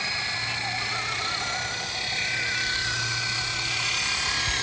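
Amewi Lama RC scale helicopter's electric motor and rotor running at speed for takeoff: a steady high whine with a wavering tone.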